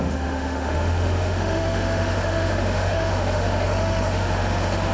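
Skid steer loader's engine running steadily, getting louder and deeper about half a second in, with a steady whine over it from then on.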